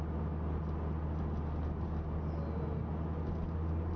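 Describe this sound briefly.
Car engine and tyre noise heard from inside the cabin while driving at a steady speed: a steady low engine drone under an even road rumble.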